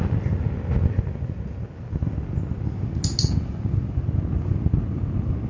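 Steady low rumble, with a quick double click about three and a half seconds in from a dog-training clicker marking the Boston terrier puppy's nose touch on the bell.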